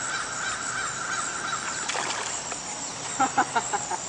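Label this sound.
ambience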